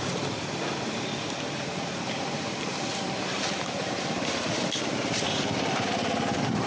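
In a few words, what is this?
engine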